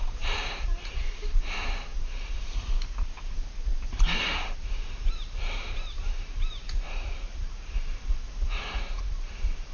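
A man breathing heavily in loud, uneven breaths every second or two, out of breath from the climb.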